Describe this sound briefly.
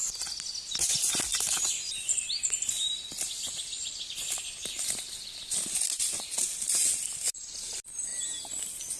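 Hatchet chopping a mossy branch laid across a rotten log.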